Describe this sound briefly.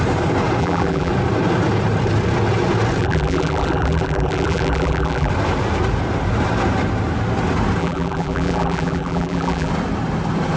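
Automatic tunnel car wash heard from inside the car: water jets and cloth wash strips hit the body and windows, making a loud, steady noise.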